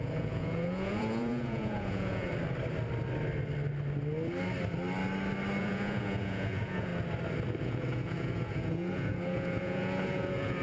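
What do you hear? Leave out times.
1997 Arctic Cat ZR 440 snowmobile's two-stroke twin engine running under way, its pitch rising and falling again and again as the throttle is opened and eased off.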